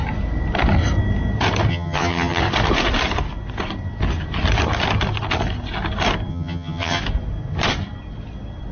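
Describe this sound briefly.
Plastic bags crinkling and crackling in sharp, irregular bursts: a white plastic shopping bag and the black plastic charcoal sack inside it, handled and slit open with a knife. Under it runs a steady low rumble.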